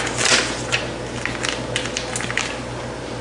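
Plastic-wrapped meat package crinkling and crackling as it is picked up and handled, a scatter of small irregular clicks and rustles that dies away near the end, over a faint steady hum.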